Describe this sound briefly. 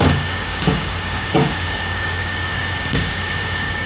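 Plastic K'nex rods and connectors clicking and knocking as they are handled and snapped together: a handful of separate sharp clicks.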